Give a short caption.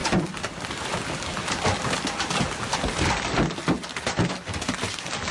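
Hailstones and heavy rain pelting a car, a loud, dense, unbroken clatter of small impacts.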